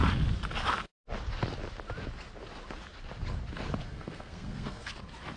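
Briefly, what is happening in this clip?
Footsteps crunching on a trodden, snow-covered path.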